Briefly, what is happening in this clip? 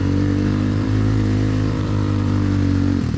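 Off-road buggy's engine under way, revving up and easing off over and over.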